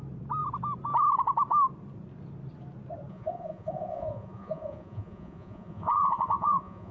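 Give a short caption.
Zebra dove (perkutut) cooing.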